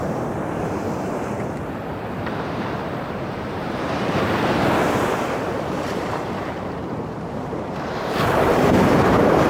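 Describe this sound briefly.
Small surf breaking and washing up the sand at the water's edge, in a few surges.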